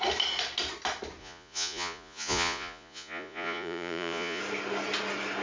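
Clattering metal clicks as the creaming beater and the stand mixer's head are set down over the steel bowl. About three and a half seconds in, the mixer's motor starts and runs steadily, beating butter.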